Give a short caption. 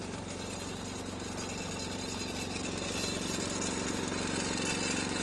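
Engine of a small tracked farm carrier running steadily.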